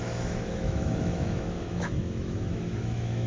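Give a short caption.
Small gasoline engine of lawn equipment running steadily at a constant speed.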